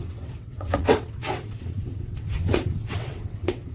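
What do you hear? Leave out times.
Cooking sounds around a wok of salted shark simmering in broth: a steady low rumble under a handful of scattered clicks and knocks.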